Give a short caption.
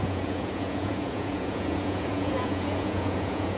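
A steady low machine hum with a few faint voices in the background.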